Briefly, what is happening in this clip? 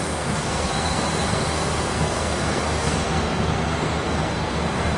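Three-layer blown film co-extrusion line running: a steady machinery drone with a low hum and a thin, steady high whine.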